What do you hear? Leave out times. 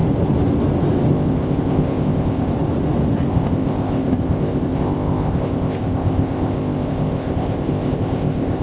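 KAI Commuter electric train running at steady speed, heard from inside the carriage: an even rumble of wheels on rails and the running gear.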